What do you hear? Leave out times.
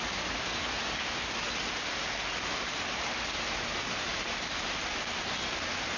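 Steady rain falling on leaves and grass, an even hiss, with a few faint high chirps and sharp ticks here and there.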